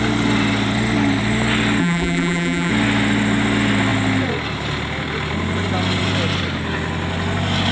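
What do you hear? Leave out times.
Diesel engine of a JCB backhoe loader running steadily.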